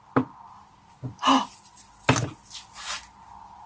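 A few short, soft knocks and handling noises of gloved hands working a silicone bath bomb mould and setting bath bombs down, with breathy exhalations in between.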